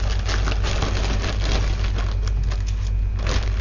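Thin clear plastic bags crinkling and rustling as they are handled, in many quick irregular crackles, over a steady low electrical hum.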